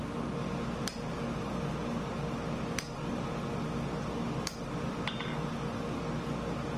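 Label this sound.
hammer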